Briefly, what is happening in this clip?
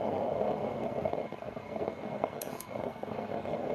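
Fan-fed waste-oil burner running with a steady roar of flame, under a thin, steady high whine.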